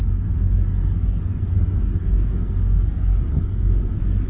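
Steady low rumble of a car's interior, engine and road noise running evenly with no change in pitch.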